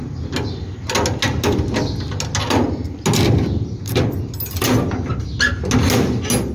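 Padlock and latch being worked on a sheet-metal gate, then the gate rattling and clanking as it is opened, with a series of metal knocks and a loud clank about three seconds in.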